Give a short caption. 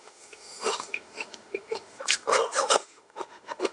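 A person chewing and biting food.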